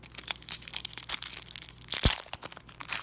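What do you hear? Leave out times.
A foil-lined plastic sticker pack being crinkled and torn open by hand.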